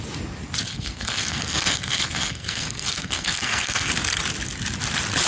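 Dry leaf litter crackling and rustling under a hand as a white Amanita mushroom is dug out of the forest floor, in scattered short crackles, loudest about five and a half seconds in.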